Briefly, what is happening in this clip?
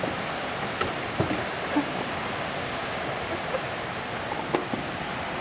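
Steady hiss of falling water, like heavy rain, with a few light knocks.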